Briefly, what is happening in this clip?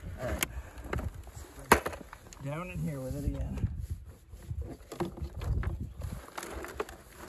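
Irregular knocks, clicks and scraping from hands working in a dirt hole around a metal hydrant pipe.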